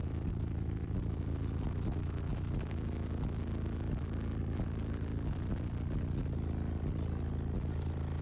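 Two DD Audio ESP 9918 18-inch subwoofers in a ported box tuned to 32 Hz playing loud, deep bass, heard from inside the car's cabin, with the car's body panels rattling.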